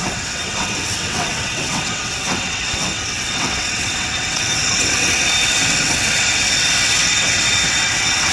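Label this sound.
steam locomotive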